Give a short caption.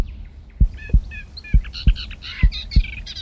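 Intro soundtrack.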